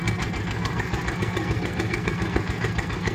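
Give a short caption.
Fishing boat's inboard engine running steadily with a fast, even chugging, loud and close.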